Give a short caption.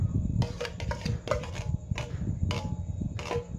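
Metal spoons clinking and scraping against a stainless steel bowl as macaroni salad is stirred.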